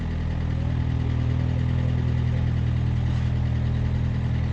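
Custom rock crawler's engine running steadily as the buggy crawls over rocks.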